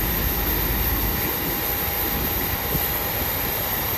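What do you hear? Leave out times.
Loud, steady jet aircraft noise: a constant rumble with a high, unchanging whine over it.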